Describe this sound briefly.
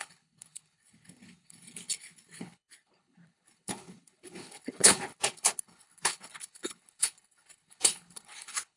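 Scattered plastic clicks, taps and rubbing of hands fitting a servo into a foam model-airplane fuselage and working a small screwdriver on the servo arm, broken by pauses of near silence.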